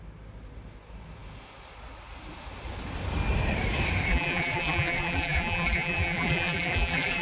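Passenger train passing through a station: the rumble of wheels on rail builds over about three seconds, holds loud with a high wavering whine over it, then fades near the end.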